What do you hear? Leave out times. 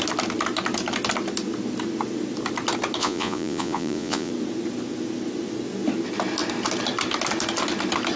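Typing on a desktop computer keyboard: bursts of quick key clicks with short pauses between phrases, over a steady low hum.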